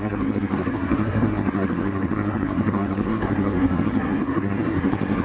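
Sport motorcycle engine idling steadily, with an even, fast pulsing beat.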